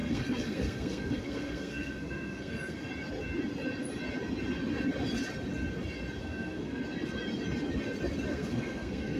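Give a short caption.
A freight train of covered hopper cars and tank cars rolling steadily past, its wheels clattering over the rail joints. A steady high-pitched tone rings above the rumble throughout.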